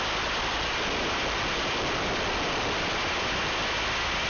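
Loud, steady rushing noise of a helicopter hovering with the cabin door open, rotor wash and engine blended into one continuous hiss, with a faint steady high whine.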